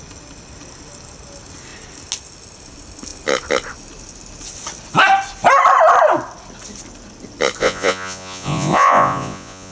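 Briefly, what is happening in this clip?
Irish Terrier puppy barking at a rubber toy pig.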